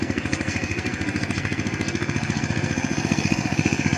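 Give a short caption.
Single-cylinder diesel engine of a Saifing 12-horsepower two-wheel power tiller, chugging with a fast, even beat as it pulls through a wet paddy field under load.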